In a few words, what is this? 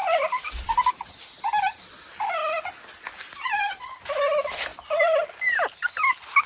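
puppy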